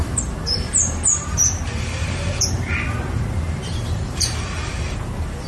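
Caged kemade flowerpecker calling: a quick run of short, sharp, high-pitched chips about half a second in, then single chips near the middle. A steady low hum runs underneath.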